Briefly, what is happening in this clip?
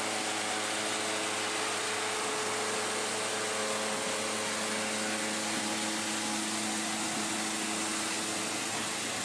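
CS300 concrete scarifier running steadily while it strips an old epoxy coating from a concrete floor: a constant motor hum under a dense, even scraping noise from its cutters working the surface.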